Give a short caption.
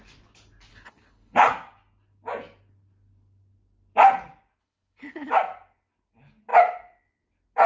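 Samoyed barking at a treat on the floor in front of her while crouched in a play bow.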